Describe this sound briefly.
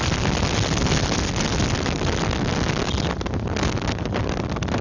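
Loud, steady wind noise on the microphone of a phone filming from a moving vehicle at road speed, over engine and road noise.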